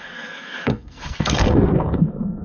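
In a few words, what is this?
kayak splash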